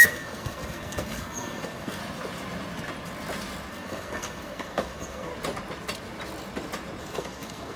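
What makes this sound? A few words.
train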